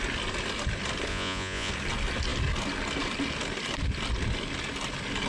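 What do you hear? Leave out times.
Mountain bike rolling over a grassy dirt trail.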